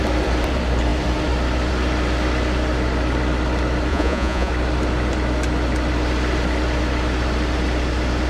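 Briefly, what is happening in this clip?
Bobcat S185 skid steer's diesel engine idling steadily, a constant low drone.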